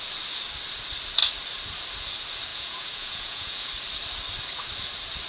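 Steady high-pitched hiss with a faint constant whine above it, broken by a single sharp click about a second in.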